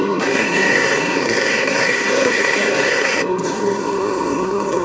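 Benchtop drill press running with a steady motor hum while sandpaper is held against the edge of a spinning wooden speaker-grill disc, a continuous rasping rub. The rubbing eases off about three and a half seconds in, leaving mostly the drill press hum.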